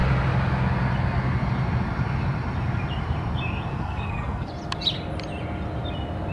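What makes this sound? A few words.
vehicle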